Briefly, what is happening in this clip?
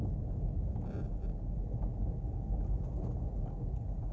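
Steady low rumble of road and engine noise from a car driving along a street, heard from inside the car.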